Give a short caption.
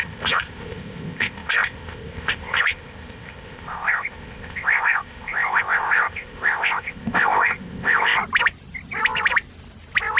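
Common quail calling: short, sharp, high calls, often in twos and threes.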